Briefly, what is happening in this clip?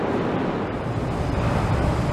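Aircraft assembly-plant floor noise.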